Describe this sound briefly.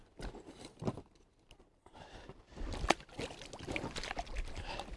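Sparse clicks and rustles as a pike is handled and unhooked from a wire leader.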